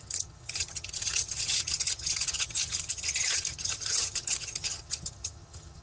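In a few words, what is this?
card pack wrapper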